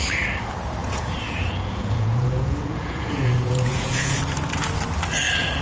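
Outdoor background noise with faint animal or bird calls and a few light clicks.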